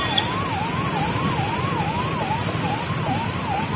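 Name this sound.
siren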